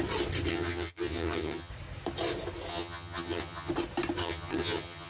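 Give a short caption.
Metal tongs scraping and stirring in a metal wok of boiling sugar syrup over a steady bubbling hiss.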